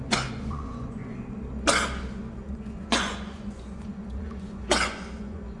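A man coughing and gasping sharply five times, about every second and a half, as he comes round from unconsciousness. A low steady hum runs underneath.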